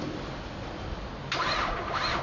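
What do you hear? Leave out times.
Nissan Skyline engine cranking on the starter without firing, a steady low drone.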